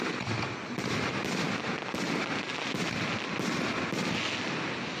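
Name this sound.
fireworks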